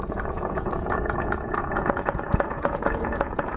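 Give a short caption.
Marbles rolling through carved wavy grooves in wooden rails, a continuous rolling sound dense with rapid clicks as they knock against one another and against the wood.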